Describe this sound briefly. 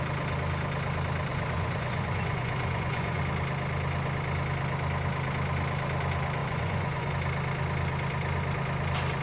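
Compact farm tractor's engine running at a steady idle.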